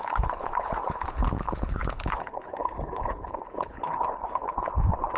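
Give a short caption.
Water gurgling and sloshing close to the microphone, with irregular low knocks and bumps, typical of a camera used while snorkeling.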